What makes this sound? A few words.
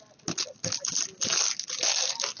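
foil wrapper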